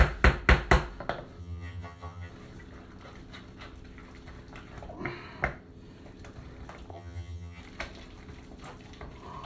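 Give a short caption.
Wooden spoon beating stiff choux dough in a stainless steel saucepan by hand, scraping and knocking against the pan in scattered strokes.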